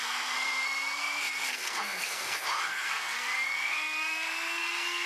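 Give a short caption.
Compressed air hissing from an air blow gun into a small 3D-printed 60 mm air turbine, spinning it up freely with its generator motor disconnected.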